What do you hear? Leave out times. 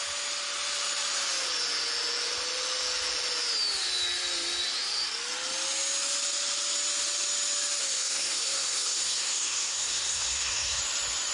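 Electric angle grinder starting abruptly and running with a steady whine.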